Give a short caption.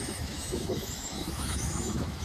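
Xray radio-controlled race cars running laps: a high-pitched motor whine that rises and falls in pitch again and again as the cars speed up and slow down, over a low rumble.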